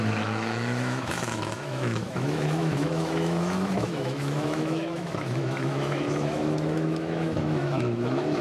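Mitsubishi Lancer Evolution X rally car's turbocharged four-cylinder engine driven hard through tight tarmac turns. Its note dips and climbs again several times as the driver lifts, shifts and gets back on the throttle.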